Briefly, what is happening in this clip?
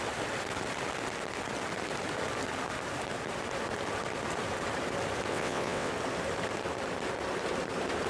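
Rain falling, with many drops ticking close by over the steady rush of a river, slowly growing louder.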